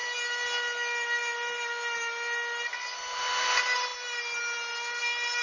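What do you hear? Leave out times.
A few light hammer taps on a punch.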